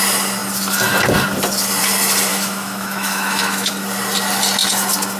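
Hand tool working on copper water pipe: light scraping and small metallic clicks, with one sharp click about a second in and a few more near the end, over a steady low hum.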